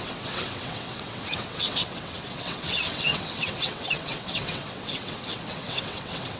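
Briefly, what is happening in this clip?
Rubber bump stop above a VAZ-2101/2107 front upper control arm squeaking in a quick run of short chirps as it is twisted and worked on its mount by hand.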